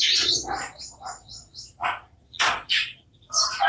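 A small bird chirping: a quick run of repeated high notes that slows and fades out over the first couple of seconds, followed by a few single chirps.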